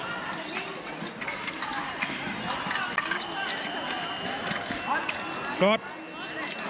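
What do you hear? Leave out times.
Épée fencing bout.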